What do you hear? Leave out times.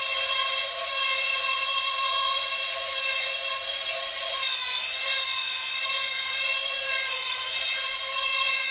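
Handheld rotary tool running with a steady high-pitched whine as its small bit carves into a piece of wood. The pitch sags briefly a few times as the bit is pressed into the wood.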